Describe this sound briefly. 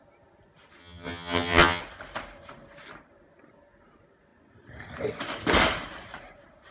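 A dog in a wire crate barking: about five short, separate barks spaced irregularly, with quiet gaps between.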